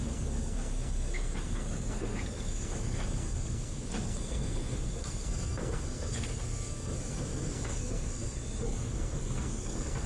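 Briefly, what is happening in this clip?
Streetcar running along the track, heard from inside the car: a steady low rumble, with scattered clicks and knocks from the wheels on the rails.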